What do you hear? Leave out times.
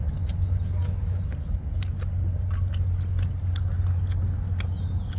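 People eating curry and rice with their bare hands: wet chewing and many short sticky clicks of fingers squeezing rice, over a steady low hum.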